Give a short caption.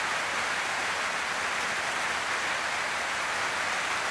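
Steady rain falling, a dense, even hiss that holds unchanged throughout.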